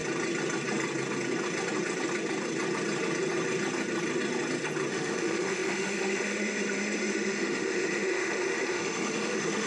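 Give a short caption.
Steady mechanical running noise that keeps going evenly without a break.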